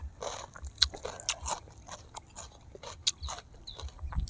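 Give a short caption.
Close-miked eating sounds: chewing and crunching on grilled honey duck and raw greens, with frequent sharp mouth clicks and bites.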